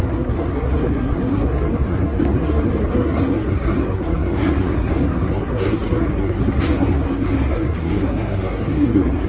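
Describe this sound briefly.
Inside a passenger car of an MTR M-train running underground: steady rumble of wheels on rail with a steady hum from the train.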